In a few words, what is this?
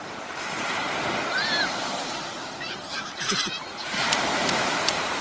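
surf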